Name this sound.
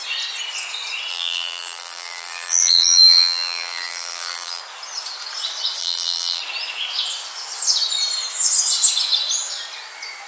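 bird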